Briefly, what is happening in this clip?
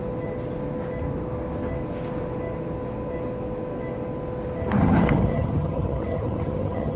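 Steady electrical hum with a faint, quick regular pipping above it, typical of operating-room equipment.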